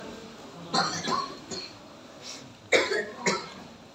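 A person coughing and clearing their throat: a few short coughs about a second in, then two more sharp ones near the three-second mark.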